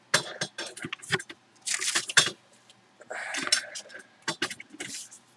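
Handling noise: scattered clicks and knocks of objects being moved about, with two short bursts of rustling about one and a half and three and a half seconds in.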